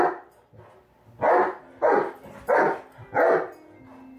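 A dog barking six times, loudly: two barks, a short pause, then four more in quicker succession.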